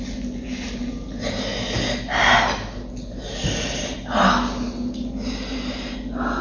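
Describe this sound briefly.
Spicy instant noodles slurped into the mouth in repeated short, hissing sucks with sharp breaths between them, the mouth drawing air against the chilli heat.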